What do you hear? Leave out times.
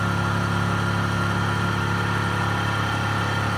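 Mini mill driven by a 900 W brushless servo motor, running steadily at about 2800 motor rpm with a 3-inch fly cutter in the spindle: an even hum with a thin high whine.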